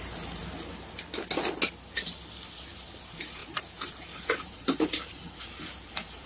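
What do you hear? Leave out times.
Metal spatula scraping and clicking against an aluminium pressure cooker as onions, tomatoes and ginger garlic paste are stirred and sautéed in oil, over a faint sizzle.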